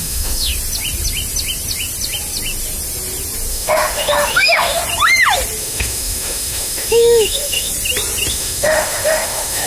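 A young puppy giving short, high-pitched yelps and whines several times. A quick series of bird chirps comes near the start.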